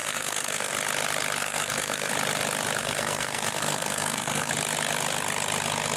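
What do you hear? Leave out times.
P-51 Mustang's Packard Merlin V-12 engine running steadily at taxi power with propeller noise as the fighter taxis past.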